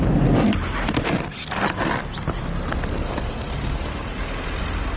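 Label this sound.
skateboard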